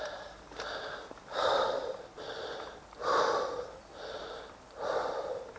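A cyclist's heavy, rhythmic breathing, panting from the effort of pedalling up a steep climb, with a puff about once a second.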